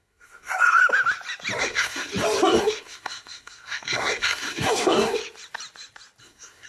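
Hearty laughter in two long fits a few seconds apart, with a wavering, bubbling pitch.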